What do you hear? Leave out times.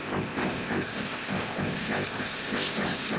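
Steam locomotive hauling a passenger train past.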